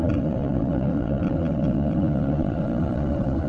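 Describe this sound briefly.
Steady wind rush buffeting the camera microphone.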